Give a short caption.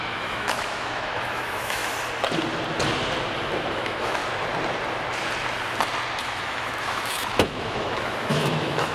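Hockey rink.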